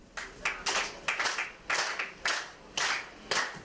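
Audience clapping in unison, a steady rhythm of about three claps a second.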